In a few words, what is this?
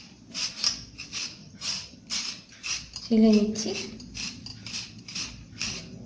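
grater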